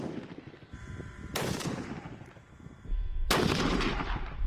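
Three rifle shots from a Nosler Mountain Carbon rifle chambered in 27 Nosler, fired from a bench about two seconds apart while sighting it in, each crack trailing off in an echo. A low rumble sets in about three seconds in.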